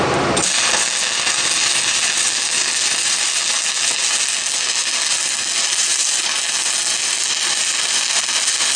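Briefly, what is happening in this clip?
Stick-welding arc of a 6010 electrode burning steadily as a downhill hot pass is run on steel pipe.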